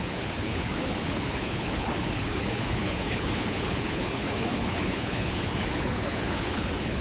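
Swollen, muddy stream rushing through a rocky gorge and over a small waterfall: a steady, unbroken rush of water.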